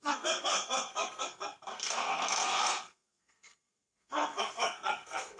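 Blue-and-gold macaw imitating laughter: a quick run of 'ha-ha' pulses, then one long, noisy note about one and a half seconds in. After a pause of about a second it starts a fresh burst of laughing.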